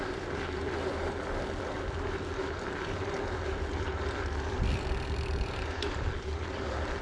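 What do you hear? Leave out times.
Bicycle rolling along a paved road: wind rumbling over the microphone and tyre noise on asphalt, with a steady humming drone throughout.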